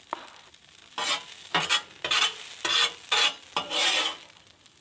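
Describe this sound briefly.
Metal spatula scraping across the steel cooktop of a Blackstone 17-inch griddle as food is lifted off it.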